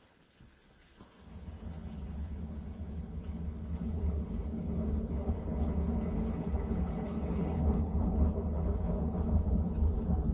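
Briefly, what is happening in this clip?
Spartan high-pressure sewer jetter running with its pump engaged, driving a Warthog rotating root-cutting nozzle through the sewer line: a loud, steady rumble of machine and rushing water.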